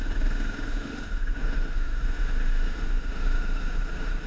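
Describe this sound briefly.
Dirt bike engine running slowly with a low rumble and several loud thumps.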